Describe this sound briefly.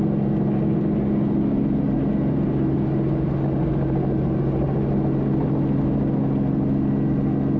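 Light helicopter's engine and main rotor running steadily at hover power while it hover-taxis low over the airfield, heard from inside the cabin as an even, loud drone with no change in pitch.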